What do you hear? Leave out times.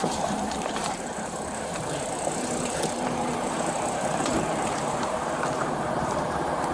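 Rustling and knocks as the wearer of a body camera climbs out of a car.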